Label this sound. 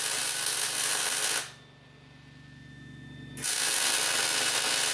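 welder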